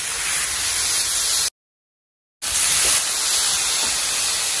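Diced marinated sirloin and pineapple sizzling in oil on a hot Blackstone flat-top griddle, a steady hiss. The sound drops out completely for about a second midway, then resumes.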